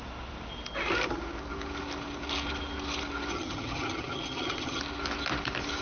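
Video cassette recorder being worked by remote: a short whirring clunk about half a second in as the tape transport engages, then a faint steady hum while the tape winds forward. Near the end, a quick cluster of three sharp clicks.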